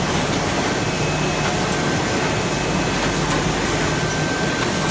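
ZD-QFP20 sheet-fed square bottom paper bag machine running: a steady mechanical noise with a low hum and a faint, thin high whine.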